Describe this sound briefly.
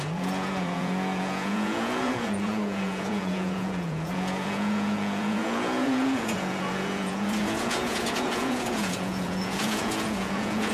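Nissan Almera GTi's SR20DE 2.0-litre four-cylinder engine driven hard at high revs.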